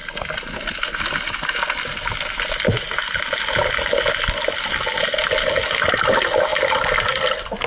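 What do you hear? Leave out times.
Underwater noise.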